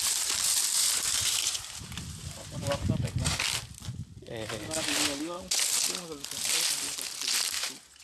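Dry vegetation rustling and crunching as someone walks through a plot littered with dead palm fronds and leaves: a steady rustle at first, then a few sharp crackles, with soft voices between them.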